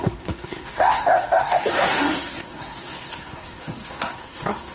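A sheepadoodle puppy giving a quick run of short, high yips about a second in, the last one trailing off lower. A few faint taps follow.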